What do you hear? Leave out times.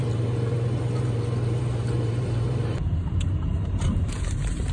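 Steady low mechanical hum from a Crathco refrigerated beverage dispenser while iced coffee is poured.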